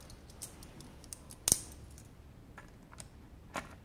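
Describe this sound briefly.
Small plastic parts and packaging being handled during an action figure unboxing: scattered light clicks and rustles.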